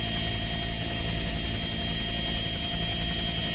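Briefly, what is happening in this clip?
Helicopter engine and rotor noise heard inside the cabin, a loud steady drone.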